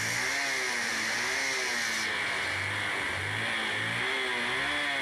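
Fast-flowing floodwater rushing steadily, with a motorcycle engine revving up and down over and over as the bike is worked through the water.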